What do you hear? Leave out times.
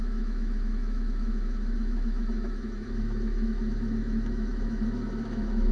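Car driving, heard from inside the front wheel well: steady tyre and road noise.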